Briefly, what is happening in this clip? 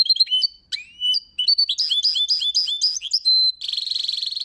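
European goldfinch singing.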